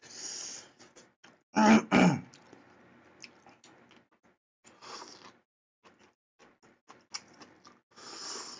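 A man coughs or clears his throat twice in quick succession about two seconds in, irritated by the chili oil of spicy malatang. Around the coughs come short hissy slurps as he draws noodles into his mouth, with small clicks between.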